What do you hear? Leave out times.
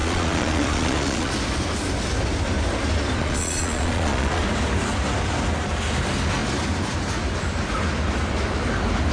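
Freight train cars rolling past close by: a steady, loud rumble and roar of steel wheels on the rails.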